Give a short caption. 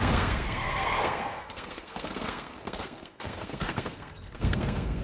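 Heavy gunfire aimed at a car.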